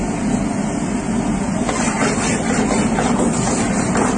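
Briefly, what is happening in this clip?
Steady low roar of commercial kitchen equipment.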